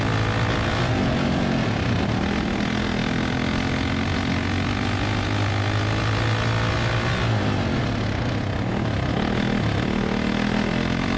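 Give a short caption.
High-compression, hot-cammed Harbor Freight Predator 212 single-cylinder four-stroke go-kart engine running hard, its pitch rising and falling with the throttle.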